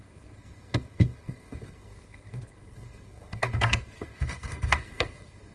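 Small clicks and knocks of a circuit board and its parts being handled and set down on a desk: two taps about a second in, then a quick cluster of clicks between about three and a half and five seconds.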